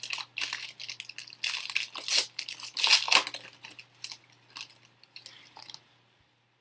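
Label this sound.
card pack wrapper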